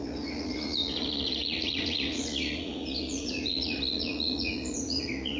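A small songbird singing faintly: one high, varied phrase that opens with a rapid trill and goes on in a run of short falling notes, stopping about half a second before the end. A steady low hum runs underneath.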